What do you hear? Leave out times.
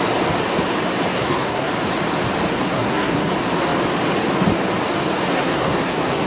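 Heavy hurricane rain and wind, a steady dense rush of noise with no breaks.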